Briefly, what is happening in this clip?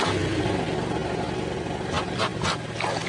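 Car tyre rolling onto and crushing floral foam blocks.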